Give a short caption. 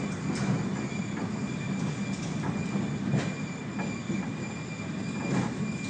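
Blackpool Standard tram 159, a vintage electric tram, moving slowly along the depot track. Its running gear rumbles steadily under a constant high whine, with scattered clicks and knocks.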